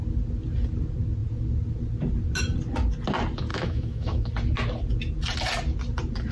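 Plastic water bottle being handled and its screw cap twisted. It makes a string of short crackles and clicks that start about two seconds in, after a stretch of near silence.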